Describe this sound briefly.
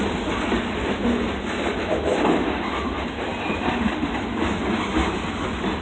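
CSX freight train's gondola cars rolling past on the rails, a steady rumble with the clatter of wheels over the track.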